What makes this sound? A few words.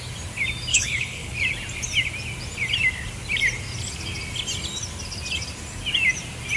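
birds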